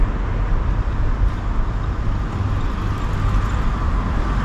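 Road traffic passing on a busy street: a steady, even noise of car and truck engines and tyres, heard from the pavement beside the road.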